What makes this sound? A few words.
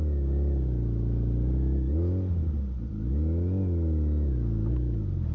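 motorcycle engine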